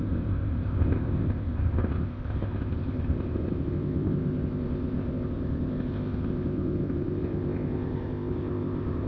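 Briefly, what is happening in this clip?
ATV engine running while riding a gravel trail, its pitch rising and falling with the throttle.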